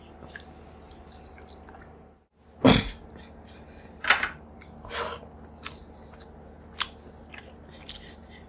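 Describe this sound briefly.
Close-miked mouth sounds of a person eating rice and fried fish: chewing with irregular wet smacks and clicks.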